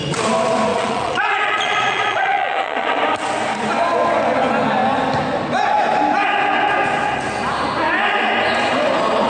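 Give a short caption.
Badminton doubles rally in a large hall: rackets striking a shuttlecock in sharp, echoing hits, with people's voices through much of the time.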